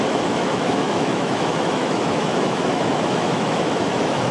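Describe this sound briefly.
River water rushing steadily, a full, even rush of flowing water with no let-up.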